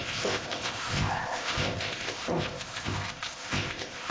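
Handling noise: padded coat fabric rustling against the camera microphone, with a few short knocks.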